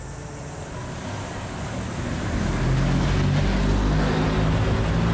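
A motor vehicle passing by unseen: a steady engine and tyre noise that grows louder to a peak about three to four seconds in, then begins to ease.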